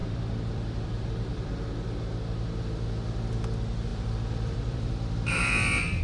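Steady low hum of machinery heard from inside a car's cabin in a Ryko Softgloss Maxx 5 in-bay car wash, with the car's engine idling. A brief hiss comes in about a second before the end.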